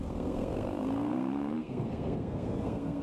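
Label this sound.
motorcycle engine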